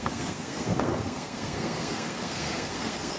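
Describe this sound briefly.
Jet aircraft noise across several cuts.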